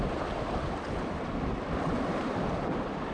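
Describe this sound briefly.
Sea waves washing against rocks, with wind buffeting the microphone in a steady rumble.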